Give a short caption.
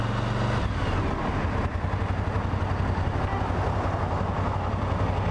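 Motorcycle riding at highway speed: a steady engine hum under heavy wind rush on the microphone.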